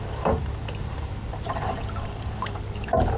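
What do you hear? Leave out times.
Water slapping against the side of a fishing boat in three short, sharp splashes, the last the loudest, over a steady low hum.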